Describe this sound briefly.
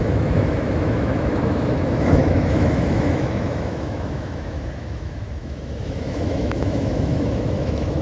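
Small sea waves breaking and washing up a dark fine-gravel beach.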